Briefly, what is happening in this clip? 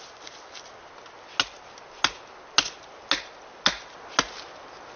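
Sharp wooden knocks as a birch stake is worked and driven into the ground.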